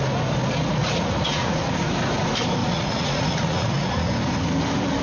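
Metal ladle scraping and knocking against a wok while noodles are stir-fried, over a loud steady roar of background noise. A low engine-like hum grows louder about four seconds in.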